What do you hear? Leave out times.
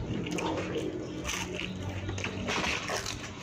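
A person chewing crunchy fried grasshoppers with rice, giving scattered soft crunches and mouth clicks.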